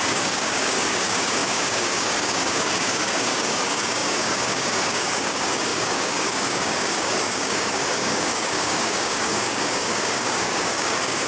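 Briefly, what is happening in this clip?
Small waterfall cascading over bare rock into a river: a steady, unbroken rush of falling water.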